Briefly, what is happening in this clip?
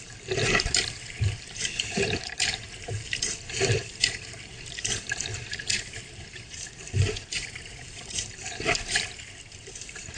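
Sea kayak paddle strokes splashing and dripping.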